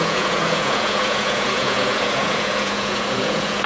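Browned beef ribs with garlic and tomato frying in a pressure cooker pot: a faint, even sizzle.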